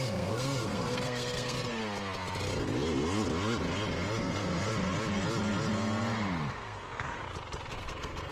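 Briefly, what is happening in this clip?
Hard enduro dirt bike engine revved up and down over and over.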